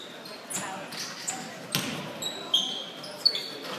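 A basketball bouncing on a hardwood gym floor, with a few separate thuds, and short high sneaker squeaks in the second half, over a low background of voices in a large gym.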